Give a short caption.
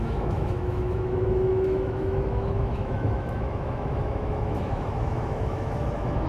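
Sotetsu 12000 series electric train running, heard from inside motor car Moha 12501: steady wheel and track rumble.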